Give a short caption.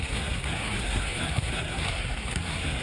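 Cadillac CTS-V's V8 rumbling low at idle on the drag-strip line.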